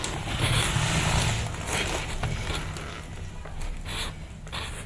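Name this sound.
rustling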